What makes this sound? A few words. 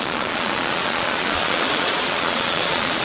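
ambient noise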